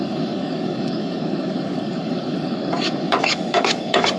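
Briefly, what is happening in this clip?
Chopped onions frying in a pan on a camp stove.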